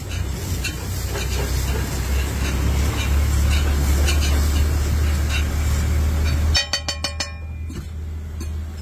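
A steel spatula stirs and scrapes masala across a large iron tawa, with light scraping clicks. About six and a half seconds in there is a quick run of sharp metallic taps as the spatula chops against the griddle. A steady low rumble runs underneath.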